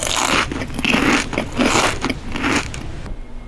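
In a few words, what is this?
crunching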